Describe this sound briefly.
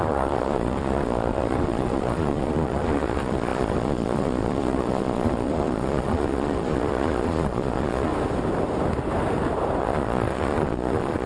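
Wind rushing over the microphone of a GoPro carried on a flying FPV Raptor model plane: a steady, rough noise, with a faint steady hum underneath in the later part.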